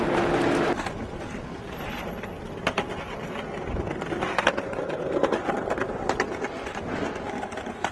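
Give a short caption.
Background ambience.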